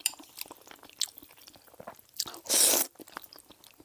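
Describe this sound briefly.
Close-miked eating of saucy instant noodles: wet chewing and mouth sounds.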